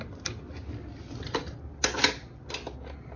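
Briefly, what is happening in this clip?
Socket ratchet clicking rapidly as bolts are run down into an aluminium transmission casing.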